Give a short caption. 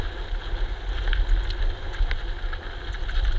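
Wind buffeting the action camera's microphone over the rattle and tyre noise of an electric mountain bike ridden fast down a dirt trail.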